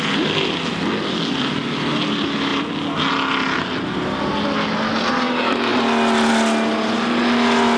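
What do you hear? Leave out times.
Racing car engines running hard, their notes rising and falling again and again through the gears.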